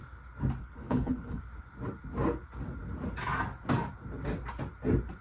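Car trunk panels being handled: scattered light knocks and clunks, with a brief scrape about halfway through, as a trim piece is worked loose and the trunk floor panel lifts with it.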